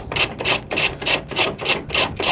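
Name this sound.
ratchet wrench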